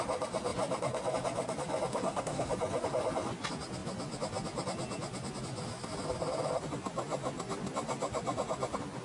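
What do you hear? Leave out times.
Graphite pencil scratching on drawing paper in quick, rhythmic back-and-forth shading strokes. It comes in two spells.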